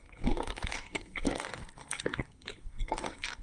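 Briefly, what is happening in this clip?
Crunchy candy being bitten and chewed close to the microphone.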